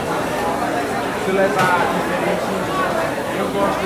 Restaurant Bella Paulista - Restaurant Atmosphere (crowded)
Inside a crowded restaurant in Sao Paulo (Brazil) around midnight. People talking, some noise of the machines in background.
Recorded in Bella Paulista, on 16th of March.
Recording by a MS Schoeps CCM41+CCM8 setup on a Cinela Suspension+windscreen.
Recorded on a Sound Devices 633
Sound Ref: MS BR-180316T07
- Consolação, São Paulo - SP, Brazil, 17 March 2018, 00:30